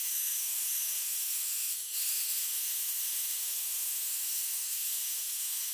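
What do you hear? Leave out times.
Small handheld electric chainsaw cutting into a gnarled piece of wood, its high motor whine wavering as it bites.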